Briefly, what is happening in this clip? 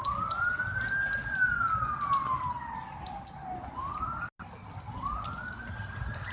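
A wailing siren.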